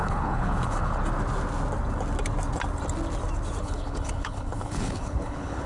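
Steady low rumbling background noise, with a few light clicks from wires and terminal screws being handled at a pump control box.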